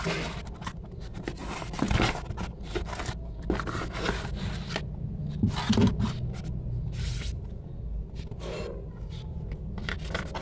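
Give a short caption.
Cardboard shipping box being opened by hand: a blade scraping and cutting along the packing tape, tape tearing, and cardboard flaps rustling and being folded back, in irregular short scrapes and clicks.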